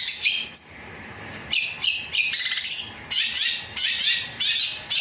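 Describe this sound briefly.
Caged long-tailed shrike (cendet) singing a long, loud run of rapid chirps and chatter, mimicking Eurasian tree sparrow (burung gereja) calls in the continuous 'fighting' style.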